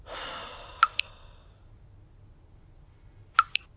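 Two quick double clicks like phone message-notification pops, one about a second in and one near the end. Just before the first comes a short breathy rush.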